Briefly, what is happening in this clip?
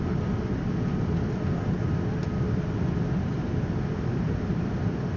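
Steady cabin noise inside a Boeing 787-9 in flight: a low, even rumble of airflow and its Rolls-Royce Trent 1000 engines.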